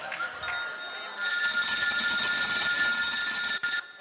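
Telephone ringing: a steady high ring that starts about half a second in, grows louder a moment later, and cuts off suddenly just before the end as the handset is picked up to answer the call.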